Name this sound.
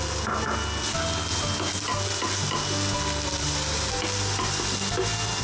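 frying onions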